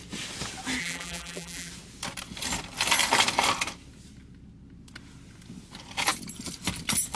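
Clinking and rustling as small hard things are handled, in three spells. The loudest comes about two and a half seconds in, and another comes near the end.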